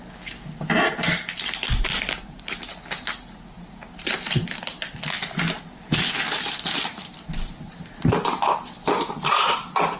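Packaging being handled: plastic bags and paper inserts crinkling and rustling in irregular bursts, with sharp clicks and taps as small parts are set down on the table, the loudest about a second in.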